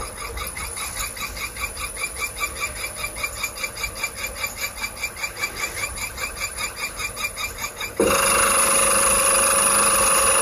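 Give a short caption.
Electric motor driven by a Mitsubishi FR-E800 frequency inverter.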